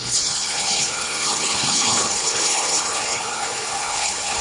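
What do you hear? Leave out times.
DeWalt Powershop radial arm saw running, its blade crosscutting a bundle of cherry and oak 2x2s.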